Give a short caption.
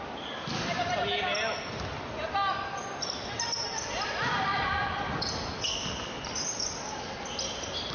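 A basketball bouncing on a hardwood gym floor during play, mixed with players' calls.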